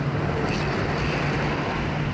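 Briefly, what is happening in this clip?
Sea surf washing against the shore, with wind on the microphone and a steady low hum underneath.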